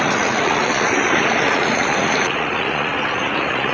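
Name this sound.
river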